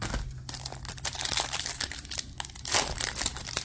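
Foil wrapper of a trading card pack crinkling and crackling as it is torn and peeled open by hand, getting louder about a second in.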